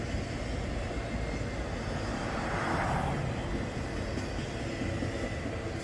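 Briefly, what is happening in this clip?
Autorack freight cars rolling past on the rails: a steady low rumble of wheels on track.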